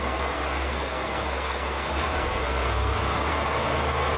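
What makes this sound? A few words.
diesel railcar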